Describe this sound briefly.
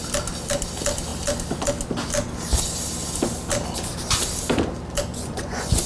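Motorcycle front brake lever being pumped to seat the brake pads against the disc.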